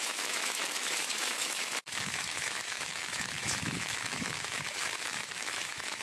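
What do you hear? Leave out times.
Steady rain falling and pattering on the ground and roofs.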